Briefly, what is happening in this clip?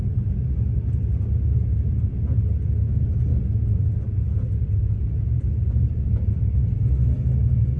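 Steady low rumble of a V/Line diesel passenger train running along the line, heard from inside the carriage.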